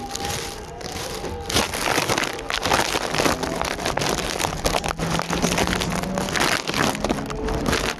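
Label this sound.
train inverter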